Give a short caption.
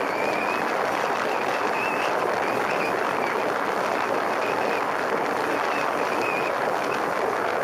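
Wind rushing over the camera microphone of a motorcycle riding at speed: a steady, even rush of noise that covers the engine, with a faint high wavering whistle that comes and goes.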